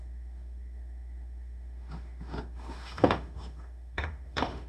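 A few short knocks and clatters, the loudest a little past the middle, as a small bamboo-chopstick cord reel and a plastic glue bottle are handled and set against a wooden work board.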